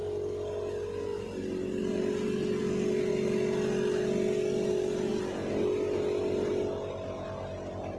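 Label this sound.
thresher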